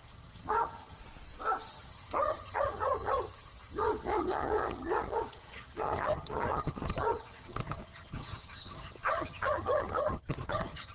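Dogs barking in quick runs of short barks and yips during play, with the busiest run in the middle and another near the end.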